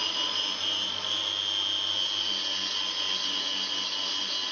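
Small benchtop wet tile saw with a diamond blade running at full speed, a steady high whine, as a white ceramic wall tile is fed into it for a cut.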